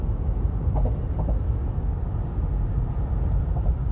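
Steady road and engine rumble heard inside a moving car's cabin, mostly low-pitched and even.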